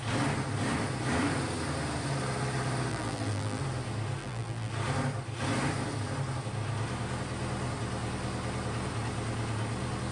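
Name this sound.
motorcycle engine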